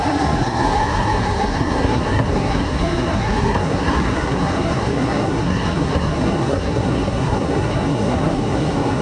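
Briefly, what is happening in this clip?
Kawasaki Ninja 300 parallel-twin engine running hard on track.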